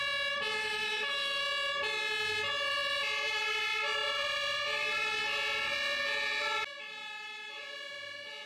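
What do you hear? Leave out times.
Fire engine two-tone siren (German Martinshorn), alternating steadily between a high and a low note.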